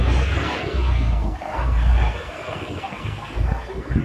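Street ambience: traffic noise, with a low rumble that comes and goes in several pulses, strongest in the first two seconds.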